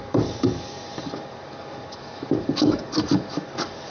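Hands pressing and tapping a front panel down into a wooden speaker box to seat it in the glue: short wooden knocks with some rubbing, three in the first second, then a cluster of about six between two and a half and four seconds in.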